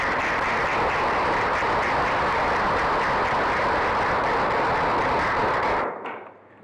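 Audience applauding, loud and steady, then dying away quickly about five and a half seconds in.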